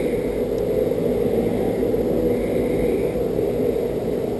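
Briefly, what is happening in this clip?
Steady low hum under faint rubbing and handling as a sticker is peeled and pressed by hand onto a skateboard deck.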